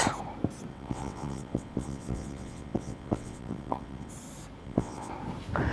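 Marker pen writing on a whiteboard: faint scattered ticks and short scratchy strokes as symbols are drawn.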